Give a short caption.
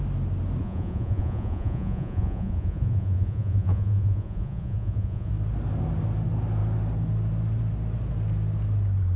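Off-road 4x4's engine running steadily while the vehicle is driven, a low drone with road noise.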